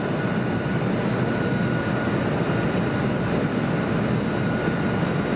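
Steady rushing noise in the flight deck of a Boeing 747-400 on final approach: air flowing over the nose and windshield mixed with the drone of the engines. A faint high whine comes and goes in the background.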